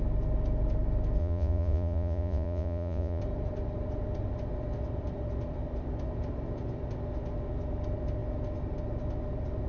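Steady low background hum with a faint steady tone over it and faint, evenly spaced ticks.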